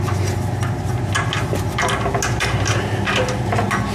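Scattered light clicks and knocks from handling a Caterpillar LP forklift whose engine is not yet running, over a faint steady hum, with a louder knock near the end.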